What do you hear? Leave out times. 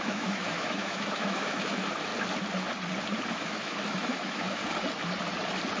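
Shallow woodland creek running over rock ledges and a small cascade: a steady rush and trickle of water, changing slightly in tone a few times.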